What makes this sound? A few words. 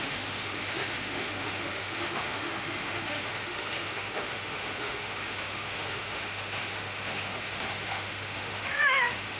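cat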